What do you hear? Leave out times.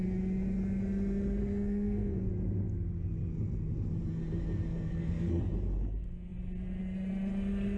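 Racing kart engine heard onboard, revving up along the straights and dropping in pitch when the driver lifts for corners.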